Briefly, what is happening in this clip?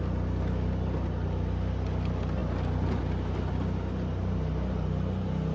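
Riding lawn mower's small engine running steadily while being driven, its carburetor needle and seat freshly cleaned of debris.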